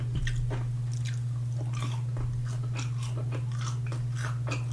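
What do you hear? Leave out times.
Close-miked chewing and crunching of sauced boneless fried chicken and pickled radish cubes, many small wet mouth clicks and crunches with a few louder bites, over a steady low hum.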